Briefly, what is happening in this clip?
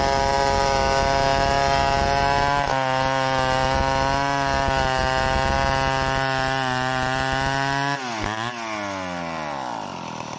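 Stihl 070 two-stroke chainsaw ripping a log lengthwise at full throttle, its engine note steady.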